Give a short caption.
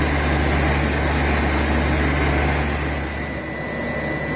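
Truck-mounted borewell drilling rig running, its engine and air compressor making a steady drone with a thin steady whine.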